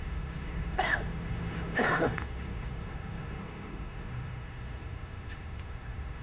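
Two short throat sounds from a person, like coughs, about a second apart, the second one louder, over a faint steady low rumble.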